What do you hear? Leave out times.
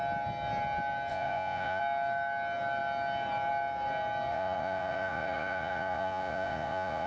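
Honolulu's outdoor civil defense warning sirens sounding the tsunami warning. Several sirens carry across the city in a steady, slightly wavering tone at a few overlapping pitches, held without a break.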